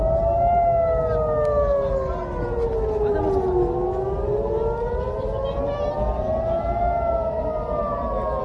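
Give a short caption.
Civil-defense warning siren wailing.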